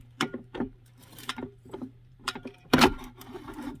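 Irregular clicks and knocks from an Aria ceramic air fryer's basket drawer as it is tugged at, with the loudest knock about three seconds in. The drawer is stiff and hard to pull open.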